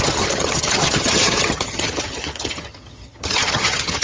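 Clear plastic bag crinkling and rustling as it is worked open around plastic model-kit sprues, loudest at first and dying away to a short pause about three seconds in, then softer rustling resumes.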